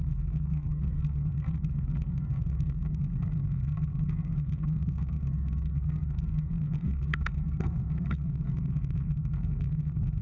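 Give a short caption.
Steady low road rumble of a ride along a rough asphalt road.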